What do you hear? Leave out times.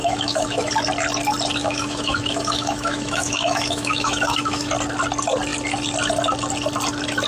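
Water spraying and splashing inside a Goldbox gold concentrator as its jets swirl wet black sand under the clear cover, over a steady low hum from the pump.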